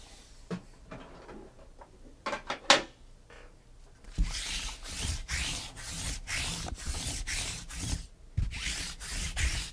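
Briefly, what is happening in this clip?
Shrink-wrapped trading-card packs being handled and slid against each other and the tabletop.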